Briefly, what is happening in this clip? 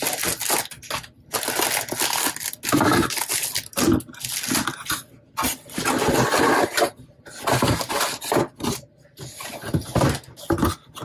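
Clear plastic packaging crinkling and paper and cardboard rustling as stationery packets are pulled out of a cardboard subscription box, in irregular bursts with short quiet gaps.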